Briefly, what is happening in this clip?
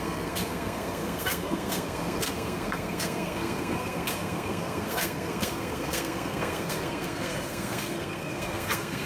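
Automatic rigid-box making machinery (gluing and spotting, box forming) running.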